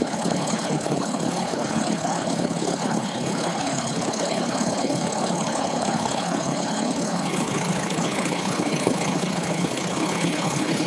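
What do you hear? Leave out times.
A 1953 Mercury Mark 7 two-stroke outboard motor running steadily.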